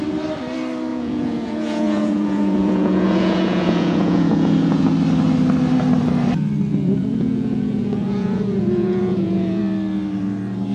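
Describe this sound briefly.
Several racing sport motorcycles running hard around the track at once, their engines revving up and down through the gears. The pitch rises and falls as the bikes approach and pass.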